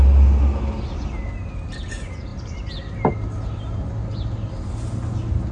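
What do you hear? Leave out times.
Birds chirping now and then.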